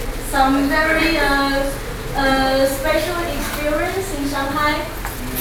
tamtamART.Taipei, Taipei City - openning
Exhibition Opening, Artists are introducing his own creations, Sony PCM D50 + Soundman OKM II